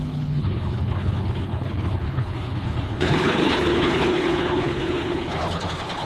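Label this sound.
vintage car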